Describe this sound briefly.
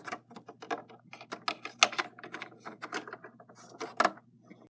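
Irregular clicks and taps of small plastic toys being handled: a Littlest Pet Shop figure knocked along and a toy playhouse's plastic door swung open and shut.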